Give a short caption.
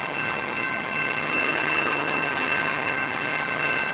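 Slow-moving intermodal freight train rolling past with a steady rumble.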